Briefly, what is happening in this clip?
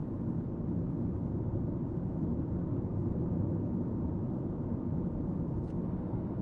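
Steady cabin noise of a Subaru Impreza Sport 1.6i-L (FB16 1.6-litre flat-four, Lineartronic CVT) cruising on the open road: a low rumble of tyres and engine heard from inside the car.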